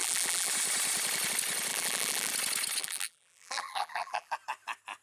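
Old rusted single-cylinder small engine running on gas-and-oil mix poured into the carburettor: a loud, fast crackle of firing strokes for about three seconds that cuts off abruptly, showing that the engine still runs.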